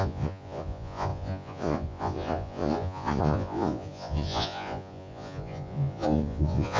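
Handling noise from a handheld phone being carried and swung about: irregular light knocks, clicks and rustles, a few a second.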